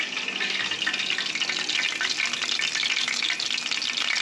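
Hot oil sizzling and crackling around a whole tilapia deep-frying in a pan, with many small pops; it grows a little louder about two seconds in.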